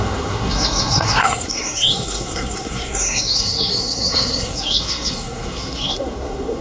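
Small songbirds singing: quick, high trilled phrases repeated from about half a second in until past the middle, then a lower, softer wavering call near the end.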